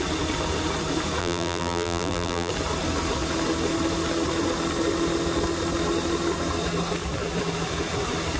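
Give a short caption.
Suzuki Bandit 600 motorcycle's inline-four engine running steadily while riding along, with wind noise rushing over the phone's microphone.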